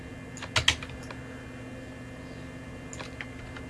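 A few computer keyboard keystrokes: a quick cluster just under a second in and a couple of fainter presses near three seconds, over a faint steady hum.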